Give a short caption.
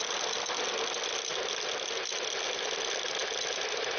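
Xplorer Ambassador electric scooter under way: its electric motor whines.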